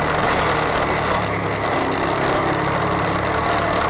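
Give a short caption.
Side-by-side off-road vehicle's engine running steadily while driving along a dirt trail, heard from on board, with a constant rushing noise of wind and tyres over it.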